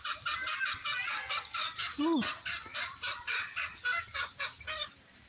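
Chickens clucking in a fast run of short calls, about four or five a second, that stops about four and a half seconds in. One louder, lower call rises and falls about two seconds in.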